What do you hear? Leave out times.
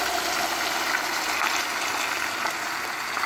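Van engine idling: a steady hum under a rushing hiss.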